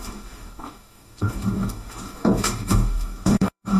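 Cobb catted J-pipe handled on a workbench: a few light metallic clinks and knocks, the sharpest about three and a half seconds in. The sound cuts out briefly just before the end.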